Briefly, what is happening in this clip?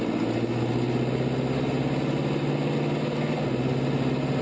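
Zetor Forterra tractor's diesel engine heard loud from inside the cab while driving, its pitch rising slowly, with a couple of small steps as it picks up speed.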